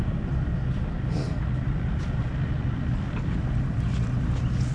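An engine running steadily with an even low rumble.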